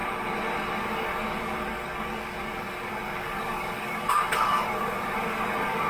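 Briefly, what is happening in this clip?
A television's sound heard across a small room during a quiet, wordless passage of a film: a faint soundtrack under a steady hum, with scattered small clicks.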